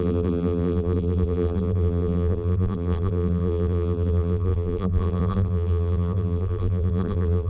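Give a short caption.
Steady low rumble with a few faint clicks, the road and wind noise of riding a bicycle.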